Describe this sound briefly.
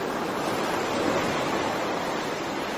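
Ocean surf.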